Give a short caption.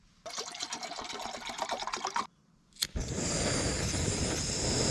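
Metal camp mug and nested cup clinking and rattling as a cook kit is unpacked and a burner is screwed onto a gas canister.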